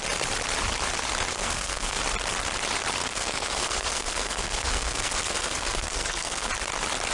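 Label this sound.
rain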